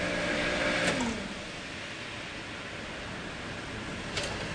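Industrial aqueous parts washer's pumps running with a steady hum; about a second in a float switch clicks and the pump hum falls in pitch and dies away as the low-water float cutoff shuts the machine down. A steady mechanical noise remains, with another click near the end.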